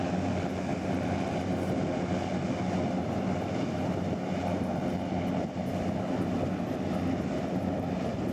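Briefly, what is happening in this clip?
Passenger hovercraft with twin ducted propellers running at speed across the water: a loud, steady drone of engines and propellers with a low hum, under an even hiss.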